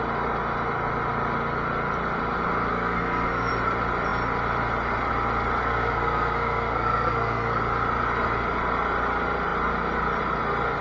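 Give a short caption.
Cub Cadet garden tractor's engine running steadily, a continuous even drone.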